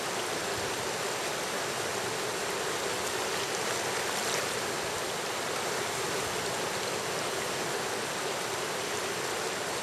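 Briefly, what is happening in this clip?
Fast, turbulent river water rushing over rapids: a steady, unbroken rush of water that does not change.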